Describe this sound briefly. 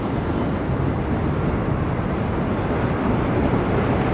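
Suburban electric train running along an elevated railway viaduct: a steady rumble of wheels on rails, growing slightly louder.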